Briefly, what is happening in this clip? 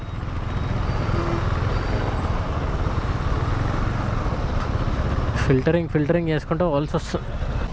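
Motorcycle engine running and road noise while riding slowly in traffic, a steady low rumble.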